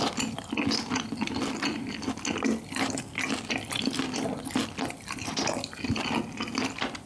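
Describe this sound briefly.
Close-miked chewing of a bite of grilled Iberico bellota pork: wet, squishy mouth sounds with many small clicks.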